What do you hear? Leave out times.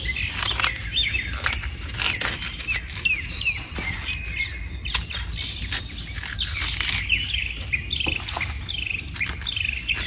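Small birds chirping again and again over a steady high insect hum. Scattered crisp snaps and tears of mustard green leaves being stripped from their stems.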